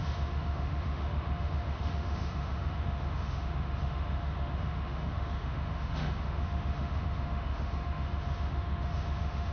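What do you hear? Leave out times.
Heavy cargo-handling machinery running steadily: a low engine drone with a fast, even pulsing beat and steady whining tones over it.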